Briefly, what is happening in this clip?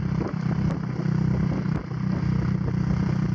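A quad bike's engine runs steadily as it tows a line of sleds over snow. Under it is a continuous hiss from the sleds sliding on the snow, with scattered small clicks.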